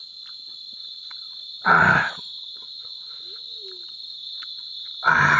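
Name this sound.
man groaning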